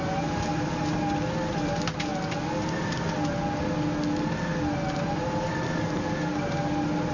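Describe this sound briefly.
Weiler S340 grapple skidder's diesel engine running steadily as the machine drives along dragging logs, a constant drone with a higher whine that wavers slightly in pitch above it. Scattered clicks and snaps come through over the engine.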